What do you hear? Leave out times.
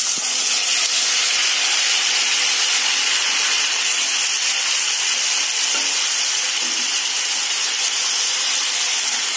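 Pressure-cooked chickpeas frying in hot oil in a pan: a loud, steady sizzle that begins suddenly as they go into the oil.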